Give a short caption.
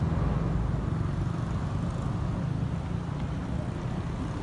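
Canal boat taxi's engine running steadily as a low rumble, the boat waiting at the pier.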